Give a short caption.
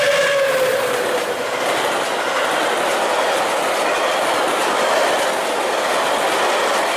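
Metra commuter train led by an F40PH diesel locomotive.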